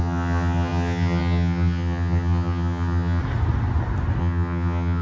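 City street traffic: a steady low rumble of passing cars.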